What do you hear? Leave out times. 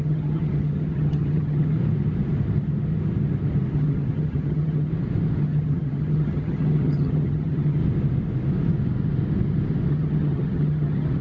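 Steady cabin noise inside a Boeing 787-8 in flight, heard from a seat over the wing: an even, deep rumble of its Rolls-Royce Trent 1000 engines and the airflow over the fuselage.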